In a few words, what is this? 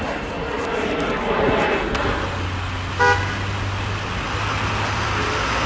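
traffic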